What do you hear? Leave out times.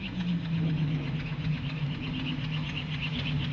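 Steam locomotive approaching, growing steadily louder, with a quick, even rhythmic beat in the upper range.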